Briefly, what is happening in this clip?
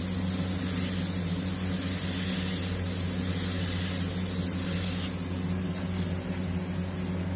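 Gravity-feed airbrush spraying paint in a steady airy hiss over a steady low hum.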